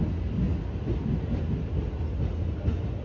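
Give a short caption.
Passenger train coaches rolling past along the platform: a steady low rumble with uneven knocks from the wheels.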